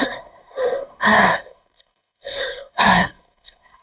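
A woman breathing hard and sighing through an open mouth: two breaths in and out, each with a softer draw followed by a louder voiced out-breath, the louder ones about one and a half seconds in and three seconds in.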